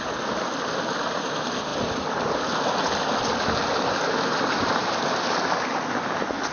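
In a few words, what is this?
water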